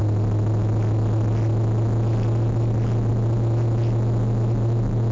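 Car engine heard from inside the car, running at steady revs as one loud, unchanging low drone.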